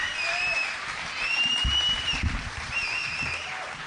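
Concert audience applauding, with several long high whistles from the crowd and a couple of dull thumps about midway.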